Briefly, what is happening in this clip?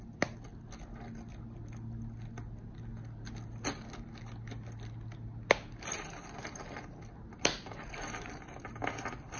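Irregular clicks and taps of a plastic Jeep key fob shell being pressed and handled in the fingers, a few clicks sharper and louder than the rest, with the metal keys on its ring clinking and jingling.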